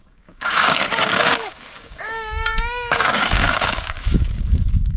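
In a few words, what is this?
shovel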